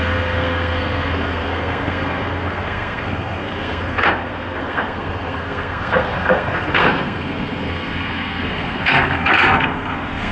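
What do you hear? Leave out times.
Hydraulic excavator working: a steady low engine hum.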